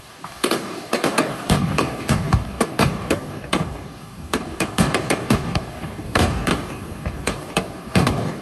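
Fireworks display: a rapid, irregular string of sharp bangs and cracks from bursting shells, starting about half a second in, with a low rumble between the reports.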